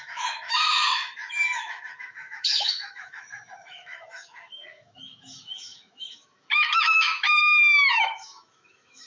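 A Millefleur Booted Bantam rooster crows once, a loud crow of under two seconds that starts about six and a half seconds in, holds one pitch and drops off at the end. Before it, small birds chirp over and over, with a louder flurry of calls early on.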